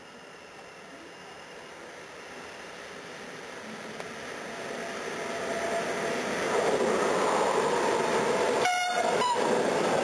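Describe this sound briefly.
Freight train passing through a station at speed.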